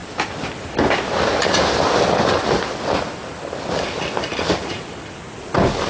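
A man getting up from a wooden chair and sitting back down. There is a knock about half a second in and another near the end, with clothes rustling between them as he handles his trousers and sweater.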